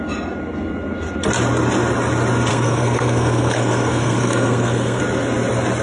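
Automatic self-cleaning litter box starting up about a second in: its electric motor runs with a steady hum and a grainy rustle as the rake sweeps through the litter, with a few light clicks.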